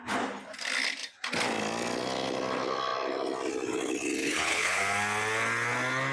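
Small two-stroke brush cutter engine starting about one and a half seconds in, running roughly at low speed, then revved up from about halfway and held at a high, steady speed.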